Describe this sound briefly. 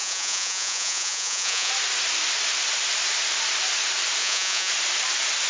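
Steady rush of water pouring over a multi-tiered cascade waterfall.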